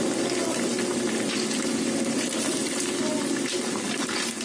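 Oil sizzling and crackling steadily as pieces of boiled pempek dough deep-fry in a pan, with scattered sharp pops.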